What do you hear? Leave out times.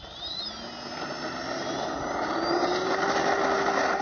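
Foam-board radio-controlled model airplane's motor and propeller throttling up for takeoff.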